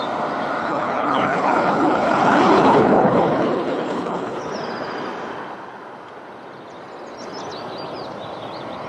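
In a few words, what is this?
diesel locomotive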